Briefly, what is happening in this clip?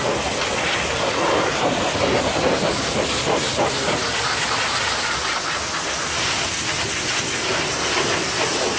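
High-pressure jet of hot water from a pressure-washer lance hitting a semi truck's fuel tank and chassis, a steady hiss and splatter of spray on metal.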